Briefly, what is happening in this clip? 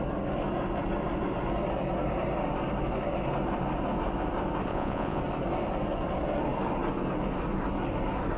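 A handheld torch: a few sharp igniter clicks.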